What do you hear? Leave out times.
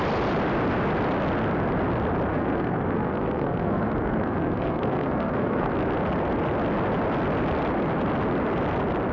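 Loud, steady wind rush and airflow noise on the microphone of an onboard camera riding on an RC glider in flight.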